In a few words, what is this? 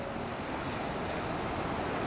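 ocean waves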